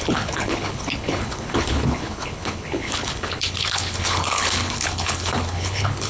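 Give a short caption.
Close-up eating sounds of two people chewing fried chicken: wet smacking and slurping mouth noises, with sharp crunches and clicks of the breading and bones now and then.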